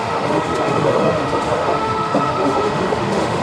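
HO scale model train running past, its locomotive's small motor and gearing whirring with light clicking from the wheels on the track.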